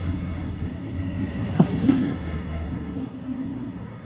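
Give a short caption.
Metronom double-deck passenger train, hauled by a class 146 electric locomotive, running past close by. A whine falls in pitch as the locomotive comes near.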